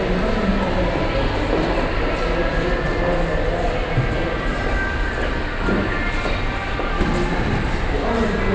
pasio del puerto, Valparaíso, Chile - passage walk, ambience
Valparaiso, passage to the harbour and train station, ambience, short walk
(Sony PCM D50, OKM2)